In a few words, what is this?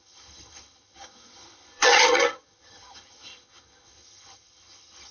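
drink can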